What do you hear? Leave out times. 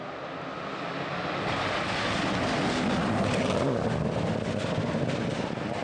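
Rally cars passing at speed one after another, their engines at high revs with the note rising and falling.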